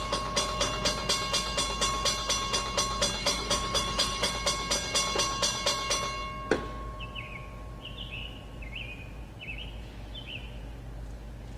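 Railroad grade-crossing bell ringing rapidly, about four strokes a second, then stopping abruptly about two-thirds of the way through. After it a bird chirps about five times over faint background.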